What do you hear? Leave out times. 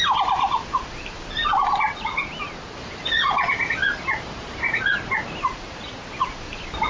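Red panda vocalizing.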